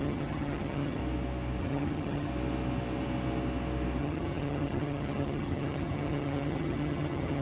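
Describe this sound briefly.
Cabin noise of a Boeing 757-200 in its climb after takeoff, heard from a window seat beside the engine: a steady jet-engine drone and rush of air with a deep hum and a few held tones.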